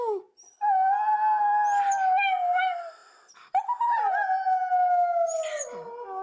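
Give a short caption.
Wolves howling.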